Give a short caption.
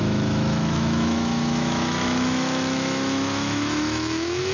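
A hot rod pulling tractor's engine at full throttle under load during a pull.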